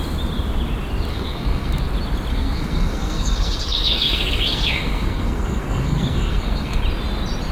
Hohenkammer, Germany - Trees and birds
In the woods, birds, Traffic Sound
11 May 2014